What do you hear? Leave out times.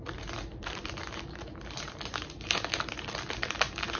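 A clear plastic wrapper on a dorayaki crinkling and crackling as hands turn it over and work it open.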